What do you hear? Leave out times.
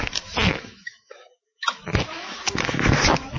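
Close handling noise at the webcam.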